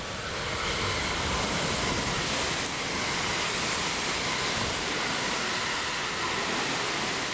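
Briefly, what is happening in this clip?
JR West 225 series and 223 series 2000s Special Rapid Service electric train passing through the station at speed without stopping: a loud rush of wheels on rail and air with a faint high whine.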